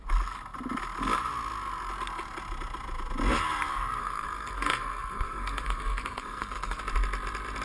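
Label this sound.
dirt bike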